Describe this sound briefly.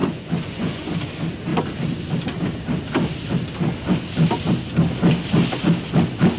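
Steam locomotive working.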